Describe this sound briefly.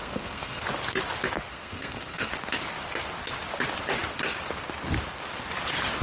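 Rain falling steadily in a steady hiss.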